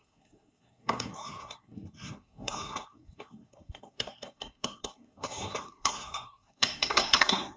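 A clear glass bowl knocked and scraped against the rim of a stainless steel stand-mixer bowl as flour is tipped in. It comes as a series of separate clinks, taps and short scrapes, with a quick run of sharp clicks about halfway through and the loudest scraping near the end. The mixer motor is off.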